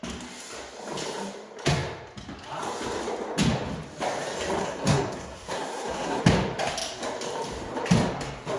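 Drywall stilts clacking and knocking on a bare concrete floor, about one sharp step every second and a half, amid the scrape and rustle of drywall tape being run across ceiling joints from a taping banjo.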